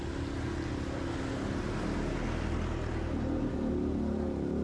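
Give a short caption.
Street traffic: motorcycles and cars running and passing along a wet road, a steady, unbroken engine noise.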